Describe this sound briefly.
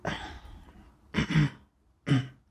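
A man's long, breathy sighs and exhalations.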